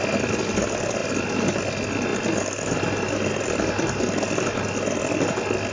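Ikon electric hand mixer running steadily with a constant high whine, its beaters whisking a thin egg, sugar and oil batter in a stainless steel bowl. The motor cuts off near the end.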